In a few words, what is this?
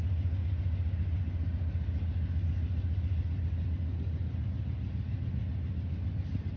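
freight train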